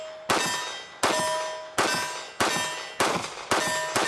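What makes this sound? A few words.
pistol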